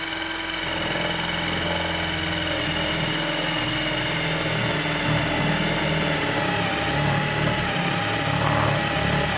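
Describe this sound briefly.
Counterfeit Bosch GSR 18-2-LI Plus 18 V cordless drill boring into a wooden block with a 20 mm spade bit. Its motor gives a steady whine whose pitch sags and wavers as the bit bites.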